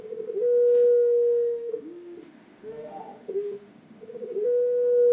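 Puter pelung dove cooing: a quick run of short notes leads into a long, steady held coo of over a second, then a few shorter, lower notes follow, and the same phrase comes again near the end.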